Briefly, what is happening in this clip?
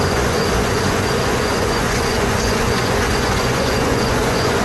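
Honeybees buzzing steadily around an open hive box.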